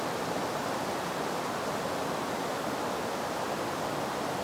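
Steady rush of whitewater pouring over a low rock ledge rapid on a creek.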